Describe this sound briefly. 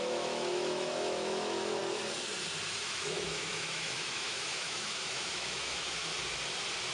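Jeep Grand Cherokee SRT8's Hemi V8 pulling hard on a chassis dynamometer.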